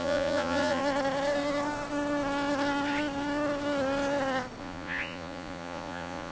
Bees on the grass on early morning.
belo-horizonte, forest, field-recording, countryside, morning, bird, brazil, bees, brasil, tangara